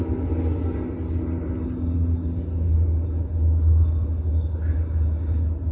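A steady low hum, with a few faint short clicks over it.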